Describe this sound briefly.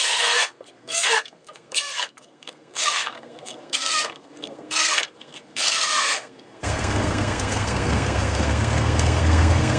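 Hand-held immersion blender run in about eight short pulses, puréeing banana chunks in a glass jug.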